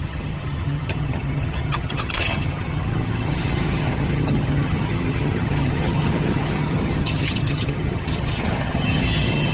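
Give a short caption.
Steady rumble of street traffic.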